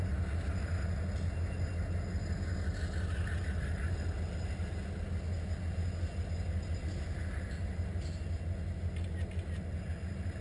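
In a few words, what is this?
freight train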